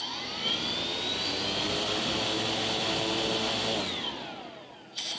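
DJI F450 quadcopter's brushless motors and propellers spinning up sharply and running steadily with several tones at once. They wind down about three and a half seconds in, then spin up sharply again near the end.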